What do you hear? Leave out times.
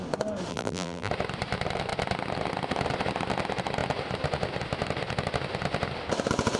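Boat-mounted machine guns firing live rounds in automatic bursts.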